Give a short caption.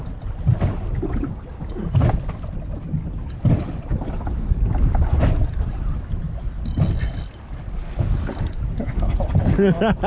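Wind buffeting the microphone over a small aluminium boat rocking in a chop, with irregular knocks and slaps on the hull.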